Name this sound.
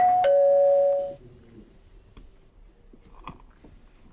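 doorbell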